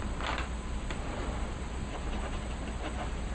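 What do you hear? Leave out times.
Steady low electrical hum under faint rubbing of a paper blending stump working charcoal into drawing paper.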